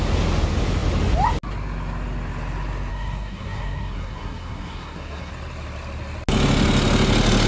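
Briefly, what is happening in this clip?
A vehicle engine running steadily at low revs on a rough dirt road, mixed with road and wind noise.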